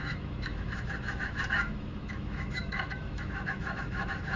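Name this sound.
metal file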